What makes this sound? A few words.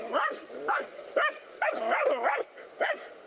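dog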